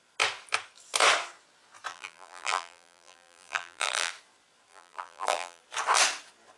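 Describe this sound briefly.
Plastic snap clips of a Lenovo V110 laptop's case popping loose as the case is pried apart by hand: many sharp, irregular clicks and cracks, often in quick clusters, with short pauses between them.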